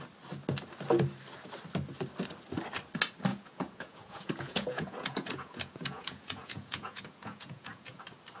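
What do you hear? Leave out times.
A search-and-rescue dog's claws ticking on a bus floor as it moves along the aisle, with panting.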